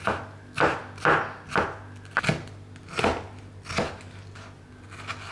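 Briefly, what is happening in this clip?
A chef's knife chopping bell peppers on a wooden cutting board.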